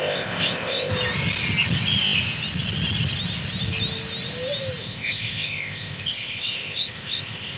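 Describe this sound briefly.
Newly hatched chicks and a duckling peeping: a steady stream of short, quick high chirps, with a few longer notes and some lower drawn-out calls mixed in, over a faint low hum.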